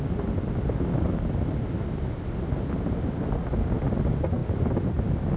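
Wind buffeting the microphone: a steady low rumble with no pitch to it.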